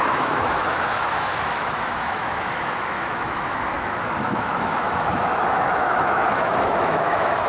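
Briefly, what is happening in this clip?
Airbus A380's four jet engines on landing approach: a steady rushing noise that slowly swells and eases.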